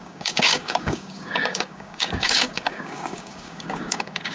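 Scattered sharp clicks and light clatter, about half a dozen, of small hard objects being handled.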